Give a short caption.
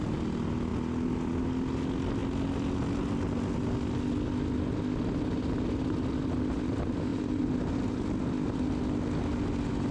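Briggs & Stratton LO206 single-cylinder four-stroke kart engine running at race pace.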